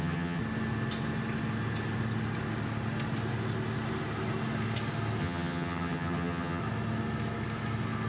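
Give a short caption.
Heavy diesel engines of a SANY paver and a 25-ton dump truck running steadily at work, a constant low drone with a few light clicks as the truck tips crushed-stone base course into the paver's hopper.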